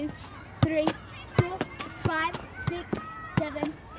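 Football kick-ups: a ball thudding repeatedly off a child's foot and knee, about two touches a second, with children's voices.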